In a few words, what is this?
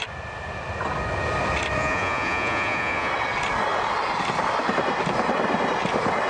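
freight train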